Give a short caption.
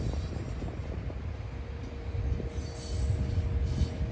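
Freight train of empty bulkhead flatcars rolling past, a steady low rumble of steel wheels on rail.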